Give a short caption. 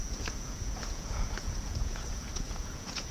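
NS Mat '64 Plan V electric train standing at the platform, giving a steady high whine over a low rumble, with footsteps on the concrete platform coming closer.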